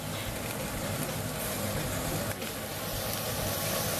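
Meat sizzling over glowing charcoal on a tabletop grill, a steady rushing noise over a constant low rumble.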